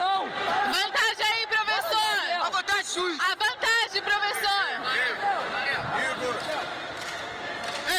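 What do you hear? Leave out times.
Shouting voices and crowd chatter echoing in a large hall.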